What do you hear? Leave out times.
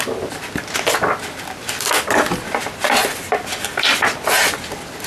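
Thick glossy pages of a large hardcover photo book being flipped one after another.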